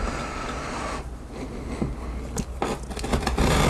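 A blade slicing through packing tape along the seam of a cardboard shipping box: faint scraping at first, then a run of scratchy cuts and sharp little clicks that grow louder near the end.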